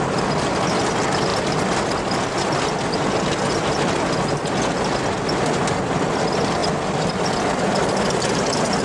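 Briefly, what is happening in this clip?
Vehicle driving on a rough, stony dirt track, heard from inside the cab: steady road noise with a continuous fine rattle from the vehicle jolting over the surface.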